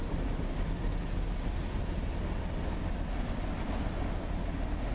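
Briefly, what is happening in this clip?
Diesel switcher locomotive's engine running with a steady low rumble as it creeps slowly toward and past, growing gradually louder as it draws close.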